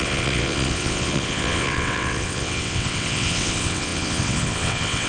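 Steady jet-engine noise from an Air Canada Airbus A330 taxiing at low power, a constant hiss and rumble with a faint high whine.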